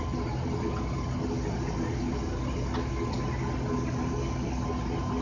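Steady drone of a high-wing turboprop airliner's engines and propellers heard inside the passenger cabin: a low hum made of several steady tones with a faint higher whine over it.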